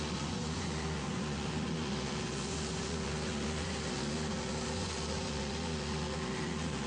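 Diesel engine of a JCB compact track loader running steadily under load while dozing dirt with a front blade, a constant hum with no change in engine speed.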